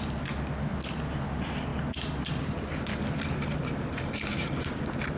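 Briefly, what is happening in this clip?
Close-miked eating: a person chewing and biting food, with irregular wet smacks and small crisp clicks and crunches, over a steady low hum.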